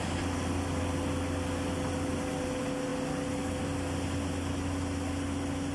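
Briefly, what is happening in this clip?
Steady hum of machinery running, with a low drone under a noise haze.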